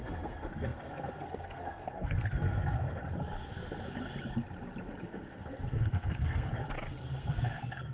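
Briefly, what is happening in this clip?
Scuba diver breathing through a regulator underwater.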